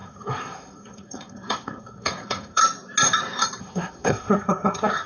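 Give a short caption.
A spoon knocking and clinking against a metal pot as melting rebatched soap is stirred.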